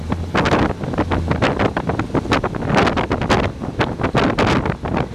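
Wind buffeting the microphone in irregular gusts at the window of a moving train, over the train's low running rumble.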